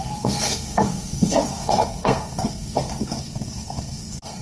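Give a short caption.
Wooden spatula stirring and scraping chopped onion and green chilli around a frying pan, with irregular knocks against the pan, over a light sizzle of the onions sautéing in oil and butter.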